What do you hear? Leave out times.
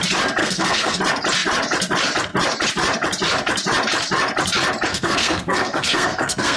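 Old Ruston Hornsby stationary diesel engine running steadily under load, driving a flour mill, with a fast, even mechanical clatter that never lets up.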